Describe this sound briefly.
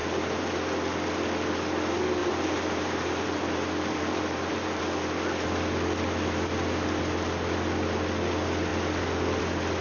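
Motorboat engine running steadily underway, heard from on board: a constant low drone under a steady rushing noise.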